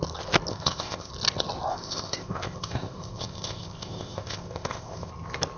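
A person chewing and biting mouthfuls of yellow rice and fried noodles eaten by hand, faint and close: soft, irregular clicks from the mouth throughout.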